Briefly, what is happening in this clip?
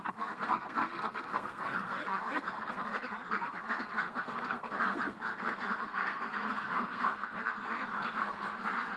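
A flock of domestic ducks quacking all together, many overlapping calls in a continuous chorus.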